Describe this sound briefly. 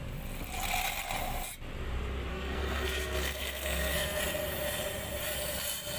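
Fridge compressor running and sucking compressor oil up a hose into its suction line from an open can.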